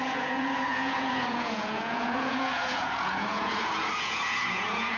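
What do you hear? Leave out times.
Drift cars' engines revving hard, the pitch rising and falling again and again, with tyres squealing as the cars slide sideways.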